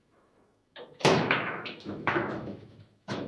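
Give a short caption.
Table football in play: sharp clacks, knocks and bangs of the ball, the figures and the rods on the table, in irregular bursts.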